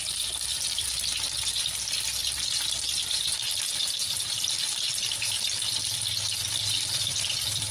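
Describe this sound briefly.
Small bunog fish (freshwater goby) deep-frying in hot oil in a non-stick wok: a steady, dense sizzle with fine crackling.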